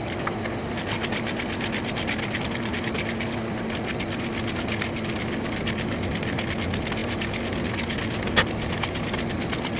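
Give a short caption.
Steady engine hum and road noise inside a moving vehicle.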